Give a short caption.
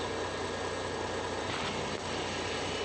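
Liebherr LTM 1120-4.1 mobile crane's diesel engine running steadily while the counterweight hydraulic cylinders retract.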